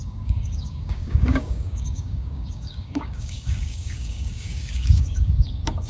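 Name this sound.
watering can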